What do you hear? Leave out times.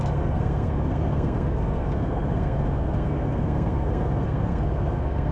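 Steady drone of a JMB VL3 Evolution's piston engine and propeller, heard from inside the cockpit in level flight.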